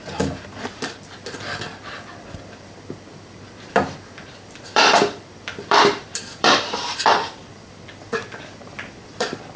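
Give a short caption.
Hollow plastic toy bowling pin, carried in a puppy's mouth, knocking and clattering against the door and floor in irregular bursts.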